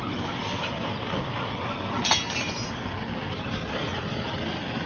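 Handheld long-wand gas torch burning with a steady hiss as its flame is played over plucked chickens to singe off the remaining feathers. A brief metallic clink about two seconds in.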